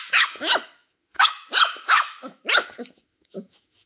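Ten-week-old Shetland sheepdog puppy barking in high-pitched yaps: three quick barks, a short pause, then about five more, the last few softer.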